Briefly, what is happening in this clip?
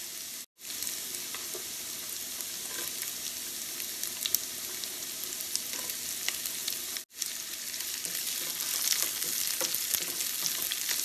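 Minced garlic and chopped onion frying in oil in a nonstick pan: a steady sizzle with scattered ticks and scrapes from a wooden spatula stirring.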